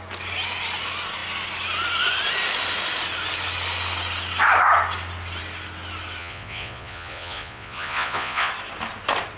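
Electric whine of a Traxxas Slash RC car's brushless motor as it drives off across grass, its pitch rising and falling with the throttle. There is a brief loud burst about halfway through and a few sharp knocks near the end.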